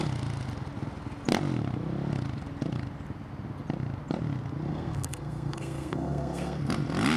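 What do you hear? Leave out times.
2006 Honda CRF450R's single-cylinder four-stroke engine revving up and down repeatedly as the dirt bike is ridden.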